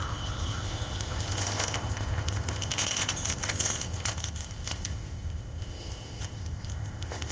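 Fishing reel being cranked as a hooked trout is reeled in and swung aboard, with a run of sharp clicks and metallic clinks around two and a half to three and a half seconds in as the fish and lure come over the side. A steady low hum runs underneath.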